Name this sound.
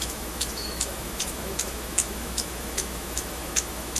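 ticking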